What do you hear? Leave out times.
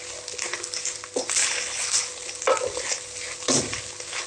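A plastic spatula stirs and tosses shredded boiled chicken and dry spices in a non-stick pot, scraping against the pan, over a faint sizzle of frying. A few sharper scrapes or knocks of the spatula on the pot stand out.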